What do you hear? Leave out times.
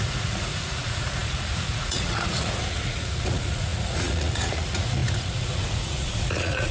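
Hot oil sizzling around dough balls frying in an aluminium kadhai, with a perforated metal skimmer stirring and knocking against the pan in sharp clinks.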